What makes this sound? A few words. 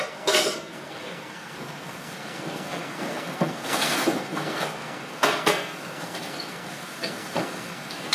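dishes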